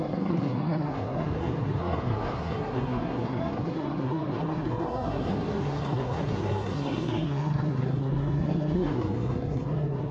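Street traffic noise: the steady din of motor vehicles running close by with a low engine drone, faint voices mixed in, and a brief high tone about six and a half seconds in.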